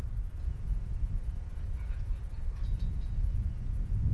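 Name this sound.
wind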